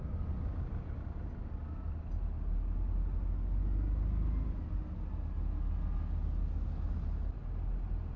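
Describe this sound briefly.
Farm tractors' diesel engines running as they drive past close by.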